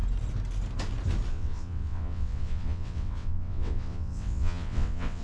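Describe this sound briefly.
Wooden cabin car of the Duquesne Incline funicular riding up its track: a steady low rumble with irregular clicks and knocks from the car and rails.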